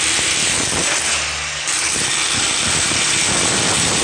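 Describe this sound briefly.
Electric demolition hammer chipping a concrete wall, its chisel bit pounding rapidly in long runs. It stops and restarts several times.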